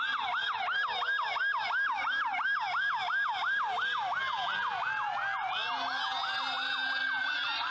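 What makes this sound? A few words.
siren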